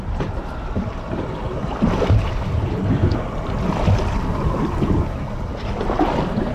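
Wind buffeting the microphone and choppy waves slapping against a boat's hull, with a couple of louder low thumps about two and four seconds in.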